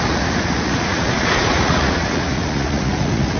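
Ocean surf breaking and washing up the beach in a steady rush of water noise.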